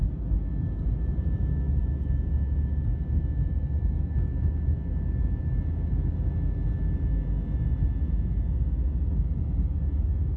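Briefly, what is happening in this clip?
Airbus A321's CFM56 jet engines heard from inside the cabin during the takeoff roll.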